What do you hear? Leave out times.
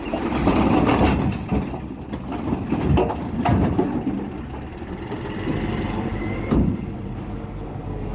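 Caterpillar wheel loader's diesel engine working steadily.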